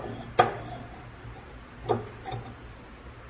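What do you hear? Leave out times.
A large outside micrometer and a steel cylinder sleeve handled on a workbench as the micrometer is set over the sleeve to measure its outside diameter. Two light clicks.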